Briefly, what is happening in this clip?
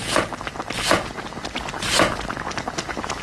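Kitchen knife chopping a daikon radish on a cutting board.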